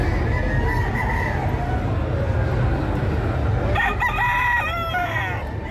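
A gamecock crowing once, about three and a half seconds in, a pitched call that rises, holds and falls away, over a steady low rumble.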